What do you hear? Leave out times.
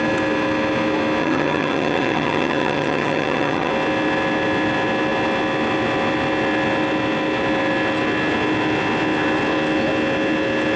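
Airbus A320 jet engines in flight, heard inside the cabin from a seat beside the engine: a steady, loud roar with several steady whining tones held throughout.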